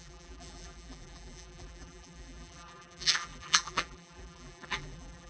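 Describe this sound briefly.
Light clicks and taps of small plastic makeup containers being handled.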